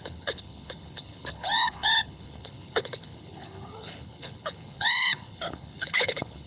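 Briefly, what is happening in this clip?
Baby macaque crying.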